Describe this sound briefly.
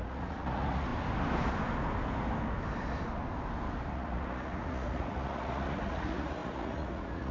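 Road traffic noise: cars running and passing close by on a busy urban road, a steady rumble that swells and eases as vehicles go by.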